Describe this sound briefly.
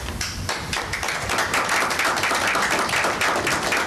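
Audience applauding.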